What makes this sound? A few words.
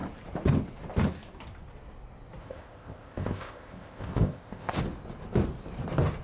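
footsteps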